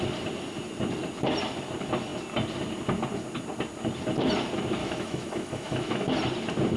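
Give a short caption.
Fireworks going off all around at a distance: many sharp bangs at irregular intervals over a steady background crackle and rumble.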